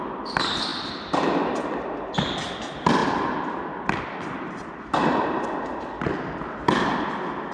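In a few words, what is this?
tennis ball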